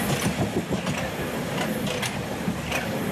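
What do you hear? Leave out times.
Hamburg U-Bahn DT4 train passing close by, its wheels clicking over the rail joints.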